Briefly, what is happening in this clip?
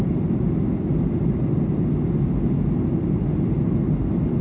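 Steady cabin noise inside a Boeing 737-800 in flight: an even, low rumble of its turbofan engines and the airflow over the fuselage, unchanging throughout.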